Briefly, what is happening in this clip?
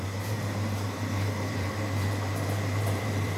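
Lara Pack Junior film-wrapping machine running with a steady low hum.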